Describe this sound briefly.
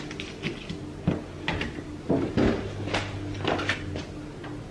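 Dishes, pans and cutlery clinking and knocking against each other and against the wire racks of a Miele dishwasher as it is loaded, the racks rattling as they are moved.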